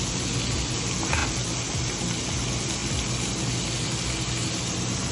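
A frying pan of spaghetti, tuna and green peppers cooking on the stove: an even hiss over a steady low hum, with one light tap about a second in.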